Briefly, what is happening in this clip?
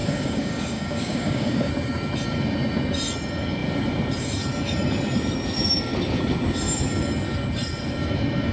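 Long freight train of container wagons rolling over a level crossing: a steady heavy rumble and clatter of steel wheels on the rails. Over it.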